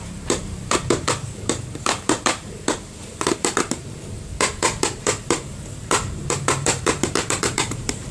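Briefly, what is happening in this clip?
Fingernails and fingers clicking and tapping against cardboard cosmetic boxes held in the hands.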